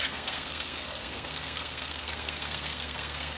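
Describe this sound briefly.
Škoda Fabia RS TDI's turbodiesel engine running steadily at low revs, heard from inside the cabin under a constant hiss.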